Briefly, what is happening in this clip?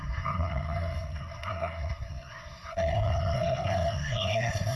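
A pack of rabbit hounds baying while running a rabbit: many short, overlapping bawls repeated throughout.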